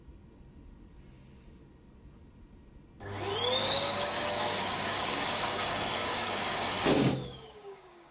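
Electric balloon pump switched on about three seconds in, its motor whine rising and then running steadily as it inflates a 12-inch crystal latex balloon. Near the end the balloon bursts with a sharp pop, the blowing noise cuts off, and the motor's whine falls away as it winds down.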